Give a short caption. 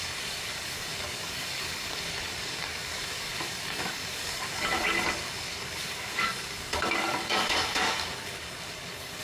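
Bok choy and greens sizzling in a hot skillet as they are tossed with metal tongs.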